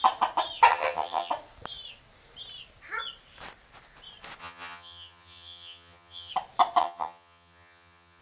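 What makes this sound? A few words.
chicken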